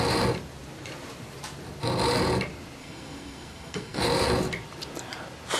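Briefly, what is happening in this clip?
Small hand file rasping on the steel frog stud of a Mauser 98k bayonet scabbard.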